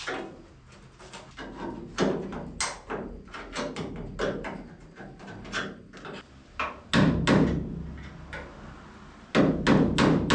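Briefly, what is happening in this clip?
Irregular knocks and clanks of tools on the sheet-metal roof skin of a 1978 Datsun 280Z as it is worked loose from its spot welds, with louder clusters of blows a few times.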